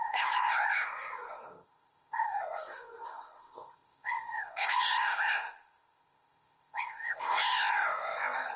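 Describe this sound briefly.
Small dog howling.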